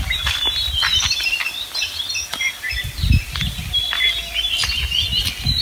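Several birds chirping and calling, with many short, high notes overlapping throughout. Irregular low rumble on the microphone runs underneath.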